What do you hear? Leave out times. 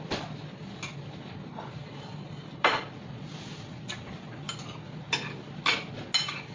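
Metal chopsticks and a spoon clinking and scraping against a glass bowl.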